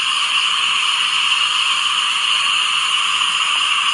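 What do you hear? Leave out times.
A steady, high-pitched hissing drone.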